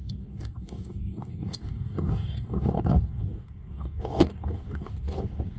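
Scattered crackling and rustling of dry leaves and twigs as monkeys move about, with one sharp snap about four seconds in.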